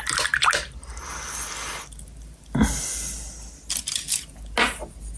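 Paintbrush and painting supplies being handled: a few clusters of sharp clicks and taps, a short rustling swish, and a soft thump about two and a half seconds in.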